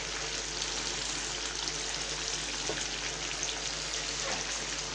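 Wild duck pieces simmering in a thick tomato-and-mayonnaise sauce in a frying pan: a steady sizzle and bubbling as the sauce boils.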